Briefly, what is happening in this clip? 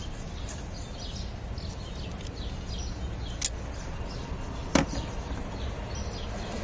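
Scattered sharp metallic clicks and clinks of hand tools, about seven in all.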